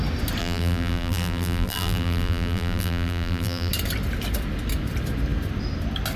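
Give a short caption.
Water sloshing and dripping as a steel cutting blade (arivalmanai) is rubbed clean by hand in a steel pot of water.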